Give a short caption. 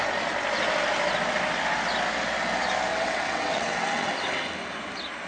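A van driving past at close range, its engine and tyre noise fading slowly as it pulls away.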